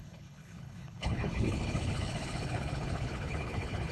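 Helicopter engine noise: a quiet low hum that jumps suddenly much louder about a second in, then runs steadily as a loud low hum with a wash of noise.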